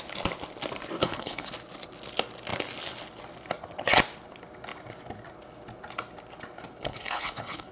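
Cellophane wrap being peeled and crinkled off a small cardboard trading-card box (2019 Bowman Sterling), with scattered light clicks and taps of the cardboard as it is handled and opened. One louder rip or crackle about three and a half seconds in.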